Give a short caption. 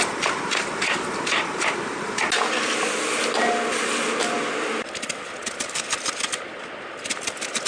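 Cooking sounds in a few cut-together shots. First a run of sharp taps and stirring, like a utensil against a pan.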